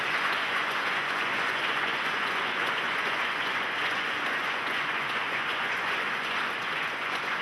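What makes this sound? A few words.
applause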